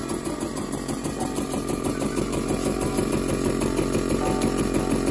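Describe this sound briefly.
Märklin 4122 toy steam engine running, its flywheel turning a small electric machine through a cord belt.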